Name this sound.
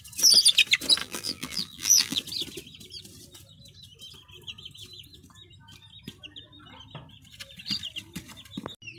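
chicken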